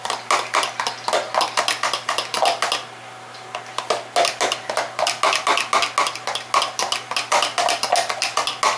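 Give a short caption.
Fork beating egg whites by hand in a plastic measuring jug.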